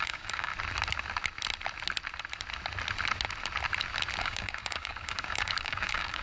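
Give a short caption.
Heavy rain pelting a camera on a moving Yamaha XTZ 125 motorcycle: a dense, irregular crackle of drops hitting, over a steady low rumble of wind and the bike.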